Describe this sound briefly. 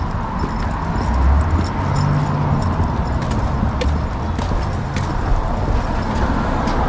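Street sounds during a walk: a car drives past, over a steady low rumble and scattered small clicks.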